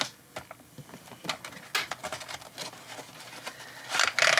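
Cardboard colored-pencil box being opened by hand: scattered light taps and clicks of the packaging, then a louder rough scraping rustle of cardboard about four seconds in.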